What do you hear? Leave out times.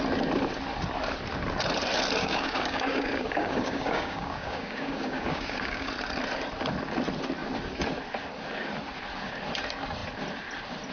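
Hardtail mountain bike (2020 Trek Procaliber 9.6) ridden along a narrow dirt singletrack: its 29-inch Maxxis tyres rolling over the dirt and the bike rattling over bumps, with undergrowth brushing past.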